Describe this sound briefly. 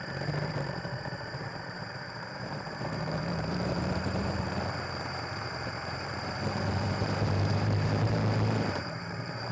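Triumph Tiger Explorer's three-cylinder engine, recorded by a dash cam on the bike, pulling up through the gears over road noise.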